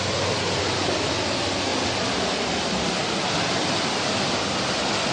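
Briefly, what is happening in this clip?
River water rushing over rocks and small rapids: a steady, even hiss of flowing water.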